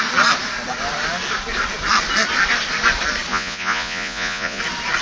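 A large flock of domestic ducks quacking all together in a continuous chorus, with a few louder quacks standing out about half a second in and again around two seconds in.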